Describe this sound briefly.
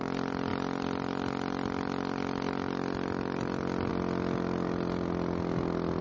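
Husqvarna 701 Supermoto's single-cylinder engine through a Wings aftermarket exhaust, running under steady throttle while riding.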